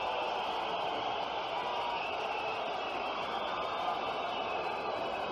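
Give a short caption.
A large arena crowd cheering, a dense steady wash of many voices holding at one level throughout.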